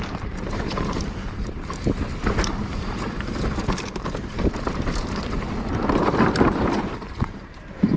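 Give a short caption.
Mountain bike running down a dirt trail: tyres on dirt and stones and the bike rattling over bumps in many short knocks, with a steady low rumble of wind on the microphone.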